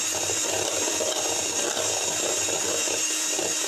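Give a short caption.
Electric hand mixer running at a steady speed, its twin beaters whisking eggs and powdered sugar in a stainless steel bowl.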